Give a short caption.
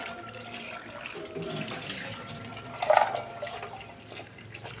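Tap water running into a stainless steel bowl and sink while vegetables are rinsed and swished by hand in the bowl.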